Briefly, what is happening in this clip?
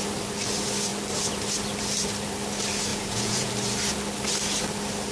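Paintbrush stroking Mod Podge onto a paper napkin over a book page.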